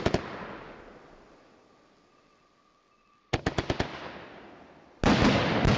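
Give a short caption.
Pro Set 2 25-shot, 200-gram firework cake firing.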